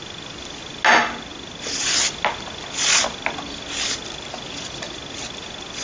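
Thin leather laces rustling in short scratchy swishes as they are pulled through a tight over-one-under-one braid, three or four pulls in a row. A single sharp click about half a second in is the loudest sound.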